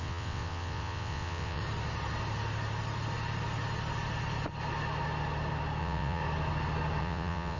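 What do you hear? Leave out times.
Cummins ISX diesel of a 2008 Kenworth W900L running under load, heard from inside the cab as a steady low drone. A high turbo whistle climbs and holds.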